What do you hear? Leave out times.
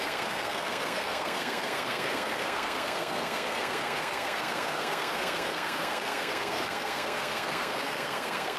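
Shallow rocky stream rushing over stones: a steady, even rush of water.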